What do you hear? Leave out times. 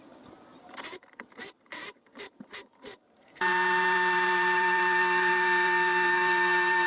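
Pneumatic impact wrench on a truck wheel's lug nuts: a few short bursts.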